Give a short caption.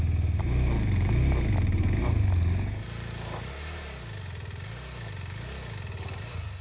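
Motorcycle engine, the KTM 390 Adventure's single-cylinder, revving up and down under load on super slippery mud.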